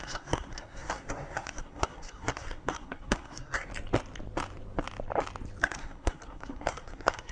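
Close crunching and chewing of a bitten-off piece of frozen fruit ice pop, a run of crisp crunches a few times a second.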